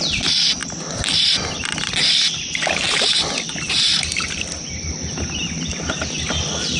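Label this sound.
bird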